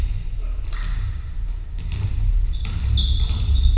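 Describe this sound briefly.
Basketball bouncing on a hardwood court, echoing in a large sports hall.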